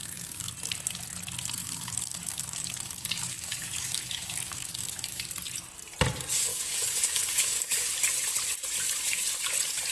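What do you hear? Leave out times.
Kitchen tap running into a pot of rice in a stainless steel sink as the rice is rinsed by hand, the water splashing steadily.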